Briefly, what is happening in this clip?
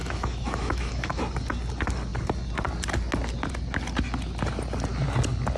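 Paso Fino gelding's hooves on asphalt in its quick, even four-beat gait.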